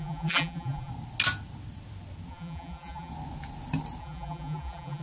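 Three sharp clicks about a second apart, from fingertips at the rim of a glass dish. They are followed by faint sticky ticks as a hand presses into clear slime and lifts a fold of it.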